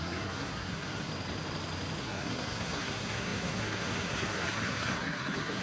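A 1997 Ford pickup's engine running hard at full throttle under heavy load while dragging a weight-transfer sled, a steady loud drone with a slight rise in pitch partway through.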